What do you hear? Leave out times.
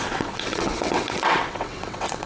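Metered-dose inhaler puffed into a homemade plastic-bottle spacer held over a dog's muzzle.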